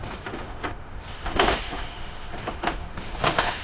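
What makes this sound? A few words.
ladder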